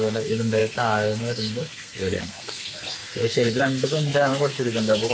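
A person talking, with faint water trickling from the grow bed's PVC drain pipe into the fish tank underneath.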